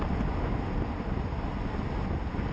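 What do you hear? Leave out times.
Wind rushing over an action camera's microphone on a road bike riding at about 30 mph, a steady, heavy roar.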